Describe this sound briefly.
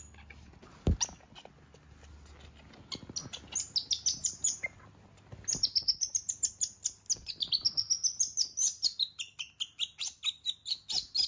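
Baby monkey squealing in long runs of rapid, high-pitched calls that glide up and down in pitch, with short pauses between runs: the cries of an upset baby monkey.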